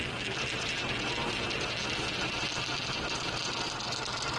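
A coin rolling on its edge round a spiral coin funnel (gravity wishing well), a continuous fast rattling whir that grows louder near the end as it spirals in toward the centre hole.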